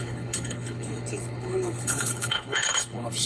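A metal spoon knocking against a stainless steel stockpot while salt is added: a few light clicks, then a louder burst of ringing clinks about two and a half seconds in.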